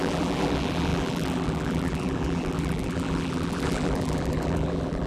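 Steady wind buffeting the microphone over surf breaking on the beach.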